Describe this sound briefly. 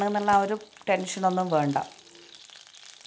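A woman talking.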